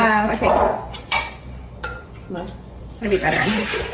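A drawn-out, wavering vocal exclamation that fades out about half a second in. It is followed by a few sharp clinks and knocks of kitchen utensils and bowls.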